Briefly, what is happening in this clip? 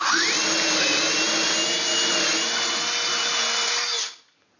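Ridgid cordless drill boring a dog hole through a workbench top's pine core with an auger bit.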